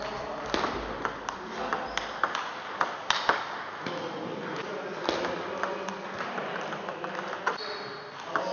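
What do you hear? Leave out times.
Table tennis balls clicking off paddles and tables in quick, irregular rallies, from this table and neighbouring ones, with brief high squeaks in the later part.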